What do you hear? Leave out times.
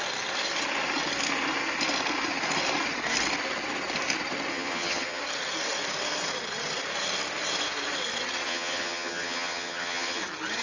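Electric hand blender with a wire whisk attachment running continuously, whisking dry bath bomb mix in a stainless steel bowl, the whisk scraping against the bowl. The motor's pitch wavers up and down as the load changes.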